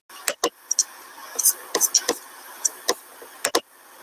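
A series of sharp clicks at irregular intervals, several coming in quick pairs, over a faint hiss.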